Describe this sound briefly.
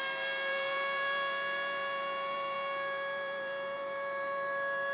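3D-printed miniature Thunderbolt siren sounding a single steady tone through its single-tone 5-port chopper, its loudness swelling a little as the horn rotates.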